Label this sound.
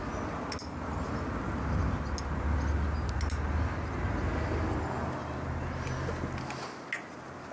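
hand tools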